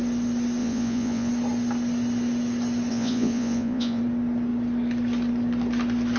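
Kitchen tap water running as peeled garlic cloves are rinsed, shutting off abruptly about three and a half seconds in, then a few light clicks of handling on the counter. A steady low hum runs underneath.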